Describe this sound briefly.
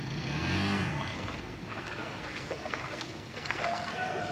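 Motor vehicle engines revving up and easing off several times, rising and falling in pitch.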